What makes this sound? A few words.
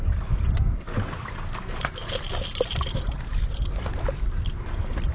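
wind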